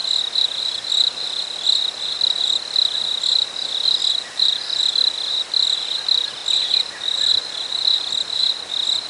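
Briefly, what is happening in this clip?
Crickets chirping in a steady, high, pulsing trill.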